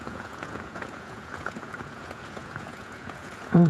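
Steady rain falling, with many small drop ticks scattered through it.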